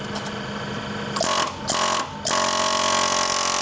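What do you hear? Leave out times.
Air chisel hammering on a stuck stabilizer-bar-to-lower-control-arm bolt, driving it out as it starts to move.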